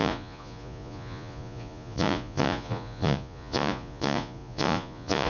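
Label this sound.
hammer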